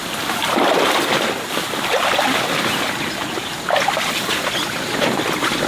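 Large taro leaves and stems swishing and rustling as someone forces a way through a dense, wet thicket, in irregular bursts with a sharper crack about four seconds in, along with splashy steps in wet mud and shallow water.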